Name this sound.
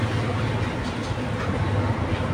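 background noise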